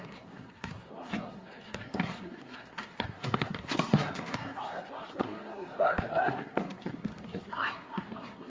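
Basketball game on a paved court: the ball bouncing and players' running footsteps and shoe scuffs as a string of sharp knocks, with players calling out to each other near the end.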